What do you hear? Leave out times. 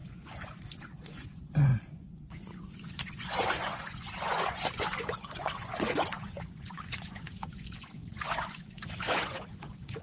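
Shallow water splashing and sloshing in several irregular bursts as bamboo crab traps are pushed down into the water and mud and set.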